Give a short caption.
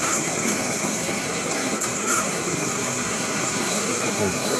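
Two isobutane-propane backpacking stoves, an MSR Pocket Rocket and an MSR Reactor, burning on high with a steady rushing hiss, the Pocket Rocket the noisier of the two.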